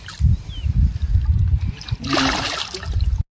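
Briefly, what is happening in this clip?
Water splashing and trickling, with two short, louder splashy bursts and a low rumble underneath.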